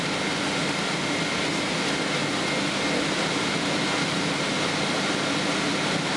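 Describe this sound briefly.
Steady cabin noise inside a Boeing 777-200ER taxiing on the ground: the even rush of the idling jet engines and cabin air-conditioning, with a few constant hums and a faint whine held throughout.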